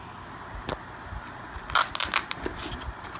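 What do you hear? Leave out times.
A Ryobi cordless drill being worked into a Kobalt fabric drill holster: the drill's plastic body knocks and clicks against the holster.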